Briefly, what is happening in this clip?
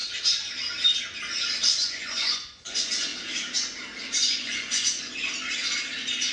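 Budgerigars chattering and warbling without pause, a dense stream of quick chirps and squawks.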